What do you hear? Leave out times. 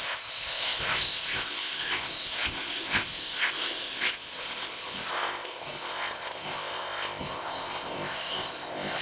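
Radio-controlled helicopter flying aerobatics: a steady high-pitched rotor whine.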